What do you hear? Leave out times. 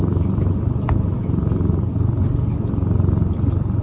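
Tabby cat purring steadily, a low continuous purr that swells and eases slightly.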